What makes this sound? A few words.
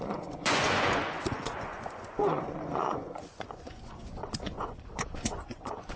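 paintball marker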